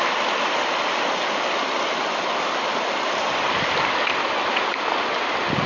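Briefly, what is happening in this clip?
Shallow mountain river rushing steadily over cobbles and around boulders.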